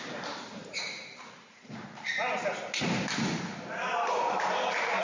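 Table tennis ball clicking against the table and bats in a string of short, sharp knocks as a point gets going, with men's voices talking over it.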